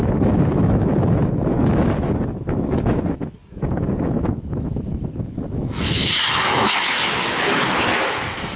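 Homemade rocket launched from an improvised tube launcher: a sudden loud rushing hiss about five and a half seconds in, fading away over about three seconds as the rocket flies off. Before it, wind buffets the microphone with a low rumble.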